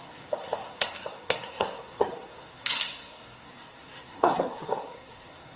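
Kitchenware handled off-camera: a string of sharp clinks and knocks of utensils and dishes, with a louder clatter about four seconds in. Quieter near the end.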